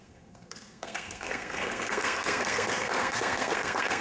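Audience applauding, starting about half a second in and quickly building to full clapping.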